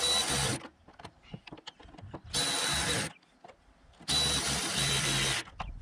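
Cordless electric ratchet running in three short bursts of about a second each, spinning nuts onto the bolts of a trolling-motor mounting plate, with small clicks of tool handling between the bursts.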